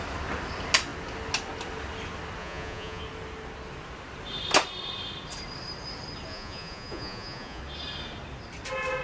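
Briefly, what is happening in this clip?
Smartphone recording of an air rifle being handled between shots.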